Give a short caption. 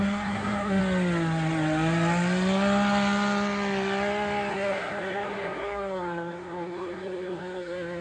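Side-by-side UTV engine running at high revs as it plows through a mud pit, its pitch dipping and recovering under load. After a sudden cut, a side-by-side bogged down in the mud runs low, and its engine is revved in a few short bursts.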